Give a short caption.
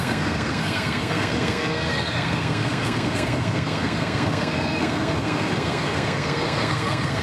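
Double-stack intermodal container train's well cars rolling past: a steady rumble of steel wheels on rail.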